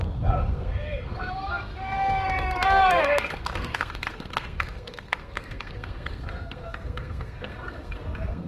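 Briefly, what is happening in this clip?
Players and spectators at a baseball game shouting and calling out, with no clear words, through most of the stretch.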